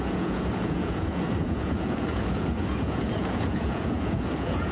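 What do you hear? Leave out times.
An R179 subway car running steadily at speed, heard from inside the car: a continuous low rumble of wheels, motors and rushing air that holds even throughout.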